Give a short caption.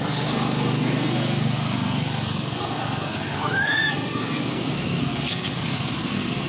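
Outdoor ambience: scattered short, high bird chirps over a steady low hum.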